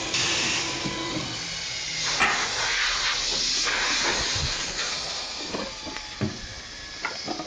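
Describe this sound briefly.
CNC wood turning lathe running, a steady motor hum under the hiss of its two cutters turning the spinning wood.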